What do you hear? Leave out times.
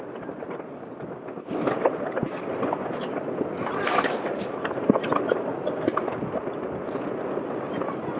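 Distant New Year's Eve fireworks and firecrackers going off all over the city at once: a continuous din of bangs, pops and sharp cracks.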